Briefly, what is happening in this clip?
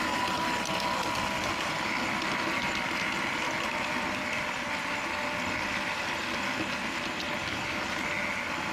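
A 16mm-scale live-steam garden railway locomotive running along its track, heard from on board: a steady hiss with many sharp clicks.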